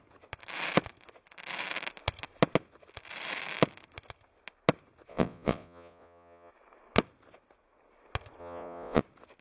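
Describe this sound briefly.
Multi-shot firework cake firing.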